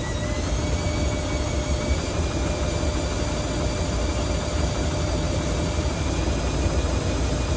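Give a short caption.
Zanussi ZWF16070W1 front-loading washing machine spinning its drum with water and suds inside.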